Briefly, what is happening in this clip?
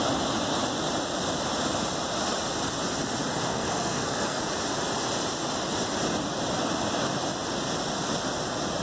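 Heavy surf from 30-foot seas breaking and churning against rocks: a steady, loud rush of breaking waves and whitewater.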